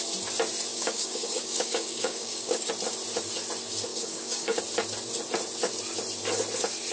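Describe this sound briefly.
Wooden spatula stirring and scraping diced chicken and bacon with melting cheese in a frying pan, making many small taps and scrapes against the pan.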